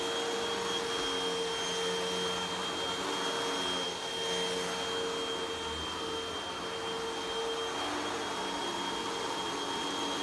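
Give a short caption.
Upright bagless vacuum cleaner running on carpet while it is pushed back and forth, its brushroll working the pile: a steady motor rush with a constant high whine.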